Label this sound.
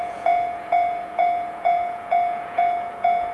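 level crossing bell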